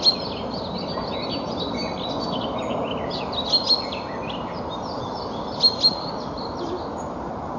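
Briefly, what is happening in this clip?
Wild birds singing around a pond: varied twittering phrases throughout.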